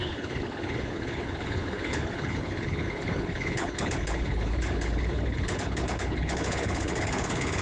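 A heavy engine runs steadily with a knocking rattle while a large steel-framed washing machine is hoisted on a sling and chain. A run of sharp metallic clicks comes between about three and a half and six seconds in, and the engine sounds rattlier after that.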